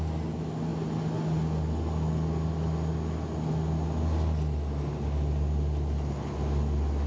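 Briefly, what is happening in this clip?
Cabin drone of a de Havilland Canada Dash 8-100's twin turboprops and propellers during the climb after takeoff.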